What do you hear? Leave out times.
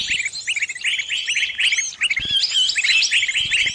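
Bird-lure recording of small songbirds: a loud, dense, nearly continuous stream of rapid high-pitched chirps and trills, with a few short breaks.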